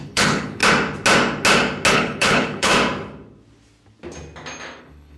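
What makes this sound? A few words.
hammer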